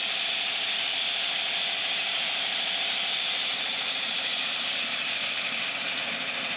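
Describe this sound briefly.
Belt-driven atta chakki (KAM steel-body flour mill, model 45x40, rated 4000 rpm) running at speed: a loud, steady whirring rush.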